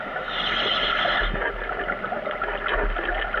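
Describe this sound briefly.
Scuba diver's regulator breathing underwater.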